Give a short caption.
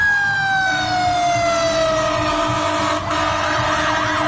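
Fire engine sirens as several engines pull out.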